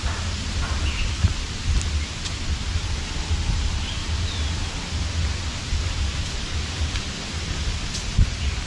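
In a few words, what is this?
wind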